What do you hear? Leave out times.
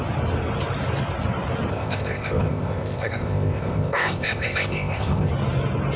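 Steady low drone of a vehicle's engine and tyres heard from inside the moving vehicle.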